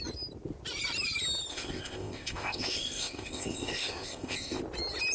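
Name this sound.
gull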